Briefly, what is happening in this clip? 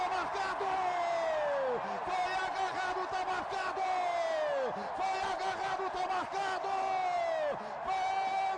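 A radio football commentator's long, drawn-out goal shout, held on one high note over stadium crowd noise.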